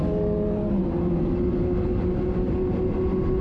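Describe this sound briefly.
Sport motorcycle engine pulling away from a standstill.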